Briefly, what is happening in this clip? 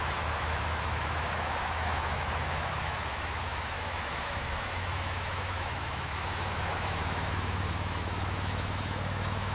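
Outdoor insect chorus, a steady high-pitched drone.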